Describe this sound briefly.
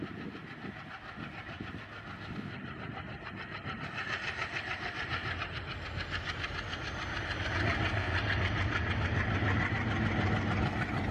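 WDM-3 series diesel locomotive passing with a passenger train: the engine runs with a steady rumble and the wheels clatter rhythmically on the rails.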